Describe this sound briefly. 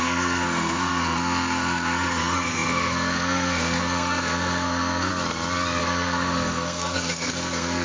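Backpack brush cutter engine running steadily as it cuts grass, its pitch wavering slightly with the load.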